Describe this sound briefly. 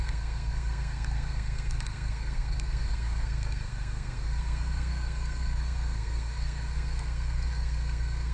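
Suzuki GS150 motorcycle's single-cylinder four-stroke engine running steadily while riding over a rough, rocky dirt track, with scattered sharp clicks and knocks over the engine sound.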